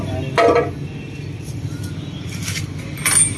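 Metal hand tools and sockets clinking and knocking as they are handled in a socket-set case on a concrete floor: about four separate knocks, the loudest a little after half a second in, and a short ringing metallic clink near the end.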